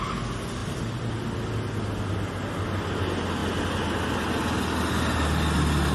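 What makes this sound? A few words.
car engine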